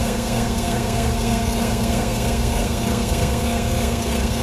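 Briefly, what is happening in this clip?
Raptor 150 GPH electric fuel lift pump on an LBZ Duramax diesel running with a steady, unchanging mechanical noise carrying a few held tones. This is the weird noise it made about an hour before it failed, the sign of a lift pump on its way out.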